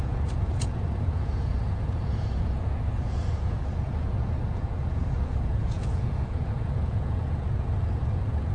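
Steady low rumble of a car idling while stopped, heard from inside the cabin, with a few faint scattered ticks.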